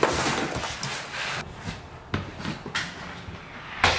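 Rustling of bags and clothing with several soft knocks as gym bags are picked up and carried.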